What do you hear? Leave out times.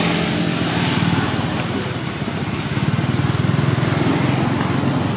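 Motor vehicle traffic running steadily.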